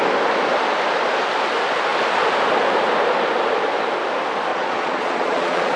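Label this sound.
surf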